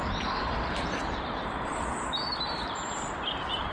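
Outdoor background: a steady rushing noise, strongest in the low end, with a few short bird chirps, a pair about two and a half seconds in and another near the end.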